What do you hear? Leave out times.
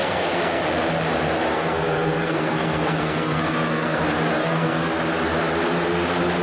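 Several speedway bikes' 500cc single-cylinder methanol-burning engines racing around the track, blending into one loud, steady drone.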